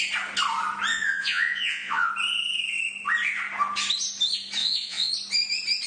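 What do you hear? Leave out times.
Samyong (golden whistler) singing a fast, continuous run of whistles, chirps and sliding notes.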